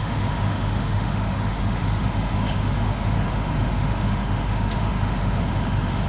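Inside a commuter train pulling out of a station: a steady low rumble of the running train with a thin steady whine above it, and a couple of faint ticks near the middle.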